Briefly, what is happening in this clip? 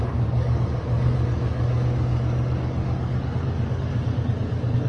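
Diesel engine of a Mitsubishi Fuso truck laden with oil palm fruit bunches, running steadily under load as it pulls away, with a low, even engine note that holds at much the same level throughout.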